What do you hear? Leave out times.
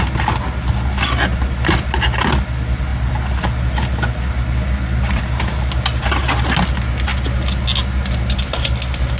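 Handling noises of trading cards and plastic card holders: scattered light clicks, scrapes and rustles, busiest in a few short flurries, over a steady low hum.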